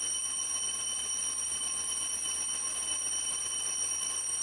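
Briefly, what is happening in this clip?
Altar bell rung continuously at the elevation during the consecration of the Mass.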